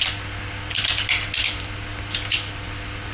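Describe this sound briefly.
Typing on a computer keyboard.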